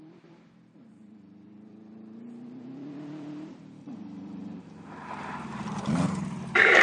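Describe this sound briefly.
Engine of an off-road buggy built on Subaru WRX STI running gear, accelerating and easing off on a dirt road, its pitch climbing and falling with the throttle, heard from the roadside.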